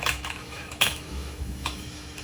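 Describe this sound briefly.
Metal scissors clicking and tapping lightly against the metal contacts of a toy conductivity tester: a handful of faint, irregular clicks.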